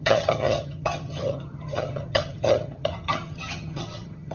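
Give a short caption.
A spoon scraping and clinking against the inside of an opened tin can of sweetened condensed milk, emptying it into a blender jar.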